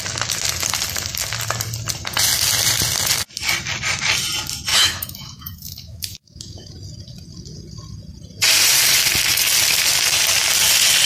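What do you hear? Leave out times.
Egg dosa sizzling on a hot griddle (tawa), with a steel spoon scraping and clinking as it spreads the egg. The sizzling comes in loud stretches that cut off sharply.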